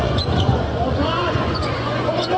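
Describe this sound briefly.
A basketball dribbled on a hardwood court, with the arena crowd chattering behind it.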